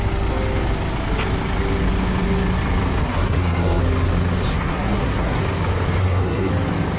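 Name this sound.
traffic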